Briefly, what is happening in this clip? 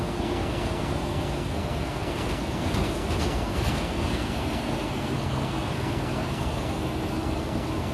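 Isuzu KL-LV280N1 city bus's diesel engine and road noise heard from inside the cabin while the bus is under way, a steady drone whose engine note shifts in pitch now and then.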